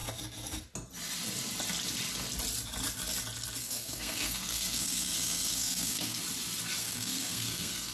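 A brush scrubbing in short strokes for about a second, then, from about a second in, a steady rush of tap water running into a stainless steel sink. The water cuts off at the very end.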